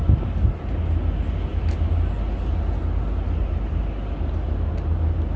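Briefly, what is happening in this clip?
Wind buffeting a phone's microphone in the open air, a steady low rumble.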